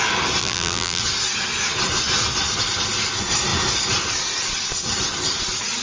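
Gas torch burning with a loud, steady hiss, heating a damaged car frame member so it can be pulled straight.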